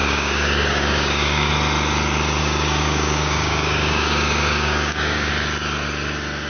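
Tractor's diesel engine running hard under heavy load while hauling an overloaded sugarcane trolley, a steady drone that fades out near the end.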